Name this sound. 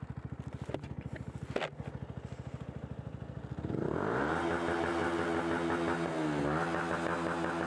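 motorcycle engine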